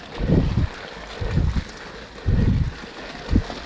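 Mountain bike riding over a muddy trail: a steady rushing hiss of wind and tyre noise, broken by four low thumps about a second apart.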